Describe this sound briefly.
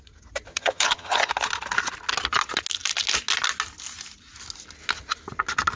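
Plastic handling noises: clicks and scrapes of a wet-and-dry vacuum cleaner's pleated cartridge filter being handled against its plastic housing.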